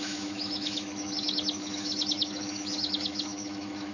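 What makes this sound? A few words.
chick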